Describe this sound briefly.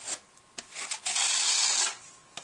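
A card scraping paint across a canvas in a series of short, irregular dry scraping strokes.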